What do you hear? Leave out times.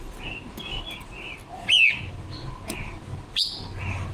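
Female silver-eared mesia calling.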